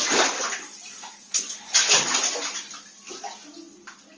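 Bathwater thick with tomato soup sloshing and splashing in a bathtub as a child lowers himself in and sweeps his hands through it: two louder splashes in the first half, then quieter swishing.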